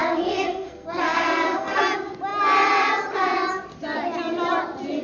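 A group of young children singing together, in phrases broken by short pauses about half a second in and about three and a half seconds in.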